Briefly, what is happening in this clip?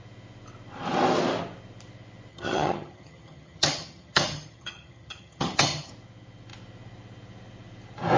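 Metal twist-off lids on glass jars of pickled red onions are turned by hand, with a grinding rub that comes in three pairs of short strokes. Between them, sharp clicks and knocks come from the glass jars and lids being handled and set down on the table.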